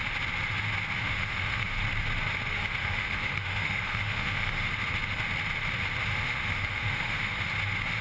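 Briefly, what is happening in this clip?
Steady engine drone and tyre and road noise inside a car's cabin as it cruises at an even pace.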